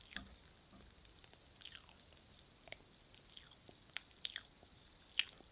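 A mouth chewing sour candy: a few faint, scattered wet clicks and smacks, the loudest about four and a half seconds in.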